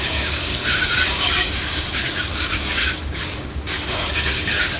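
Water spraying from a pull-down kitchen faucet spray head into a stainless steel sink, rinsing the basin; the hiss of the spray dips briefly a little past three seconds in.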